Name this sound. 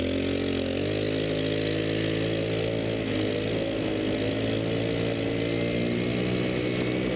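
go-kart engine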